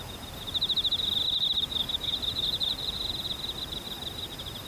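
A cricket chirping in rapid, evenly spaced high-pitched pulses, louder for a stretch about a second in, over a faint steady hiss.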